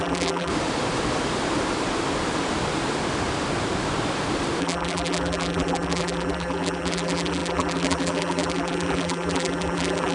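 Ocean surf washing in over the sand: a steady, even rush of water noise that dips briefly near the end.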